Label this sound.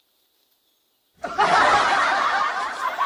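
laughter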